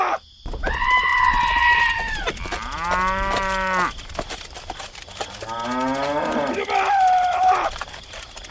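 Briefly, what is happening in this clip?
Cattle mooing.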